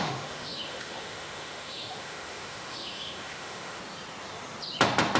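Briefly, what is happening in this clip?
Small birds chirping all through, with two short bursts of rapid knocking on a front door.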